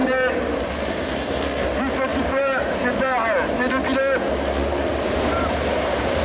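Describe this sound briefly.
Several autocross racing buggies on a dirt track, their engines revving up and down and overlapping as they run through the gears.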